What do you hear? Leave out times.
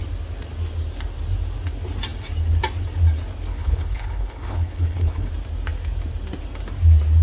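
Scattered light clicks and taps of kitchen handling over a steady low hum.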